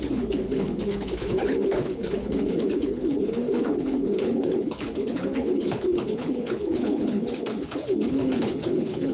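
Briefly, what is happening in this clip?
Many racing pigeon cocks cooing in their loft nest boxes, a dense chorus of low overlapping coos with scattered light clicks. The cocks are stirred up at being shown their hens.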